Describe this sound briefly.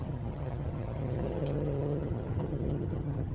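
Jeep driving on a rough dirt track: a steady low rumble of the engine and tyres on sand and gravel, with wind buffeting the microphone and a few brief knocks from bumps.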